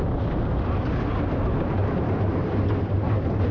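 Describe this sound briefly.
Schwarzkopf steel roller coaster train running along its track, heard from on board: a loud, steady rumble of the train with wind rushing over the microphone.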